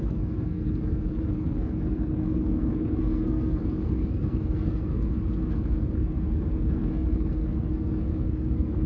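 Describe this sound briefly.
Peterbilt 389 semi truck on the move: its diesel engine drones steadily under a low road rumble.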